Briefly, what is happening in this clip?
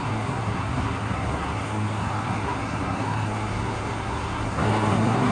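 A Cummins 5.9-litre inline-six diesel in a 1998 Ford F800 bucket truck runs steadily, driving the hydraulics as the aerial boom is moved.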